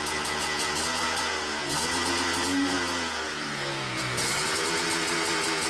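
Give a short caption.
MZ ETZ 301's single-cylinder two-stroke engine, freshly rebuilt and only just started for the first time, revving under light throttle.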